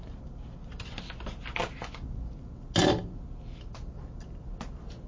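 Ice cubes settling and shifting in a glass mason jar: faint crackling, then one sharp clink of ice against the glass about three seconds in, followed by a few small ticks.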